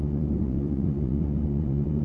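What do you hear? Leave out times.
Aircraft cabin noise in flight: a steady, loud low rumble of engines and rushing air, with a faint high whine above it.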